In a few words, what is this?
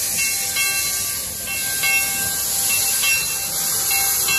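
steam locomotive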